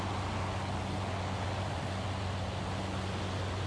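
Single-engine Zenith CH-750 Cruzer light aircraft in level flight: its engine and propeller make a steady drone with a low hum, mixed with the rush of airflow.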